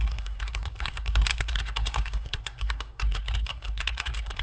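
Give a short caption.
Continuous typing on an Ergodox EZ split keyboard with ZealPC 62g Zilents V2 silent tactile switches: a dense run of keystrokes with a few short breaks.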